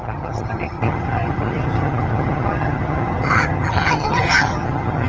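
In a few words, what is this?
airplane cabin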